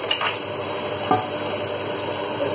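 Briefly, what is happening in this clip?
Diced onions sizzling steadily in a nonstick frying pan. Scattered sharp knocks and scrapes come from a knife on a plastic chopping board and a spatula stirring in the pan.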